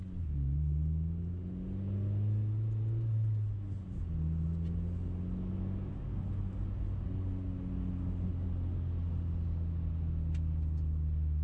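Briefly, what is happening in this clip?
2012–2015 Honda Civic Si's 2.4-litre four-cylinder through a K-Tuned 3-inch cat-back exhaust, heard from inside the cabin while driving.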